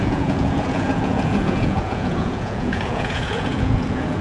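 Busy city street noise: a steady low rumble of traffic.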